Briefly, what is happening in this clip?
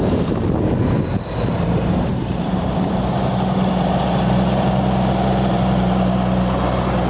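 Diesel engine of a 1989 Spartan/Simon/LTI 100 ft aerial ladder fire truck pulling away and driving past. The engine note steps up and down several times as it pulls off and gathers speed.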